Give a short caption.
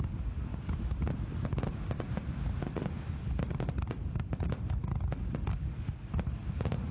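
Aerial fireworks display: many shells bursting in rapid, overlapping bangs and crackles, with a continuous low rumble beneath.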